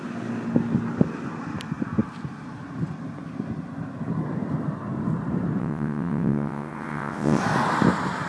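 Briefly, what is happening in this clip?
Wind buffeting the microphone over the steady rush of a moving car, with crackling gusts.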